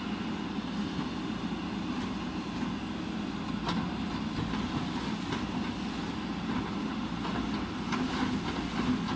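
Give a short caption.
JCB backhoe loader's diesel engine running steadily while the backhoe arm works.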